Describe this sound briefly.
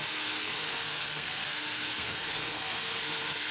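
Handheld electric angle grinder running steadily with its wheel held against stainless steel, grinding a point onto the metal. It makes a constant motor whine over a loud grinding hiss.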